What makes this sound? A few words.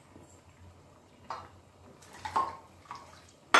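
pouring water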